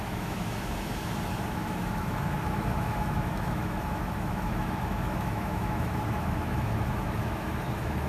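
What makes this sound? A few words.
jet engine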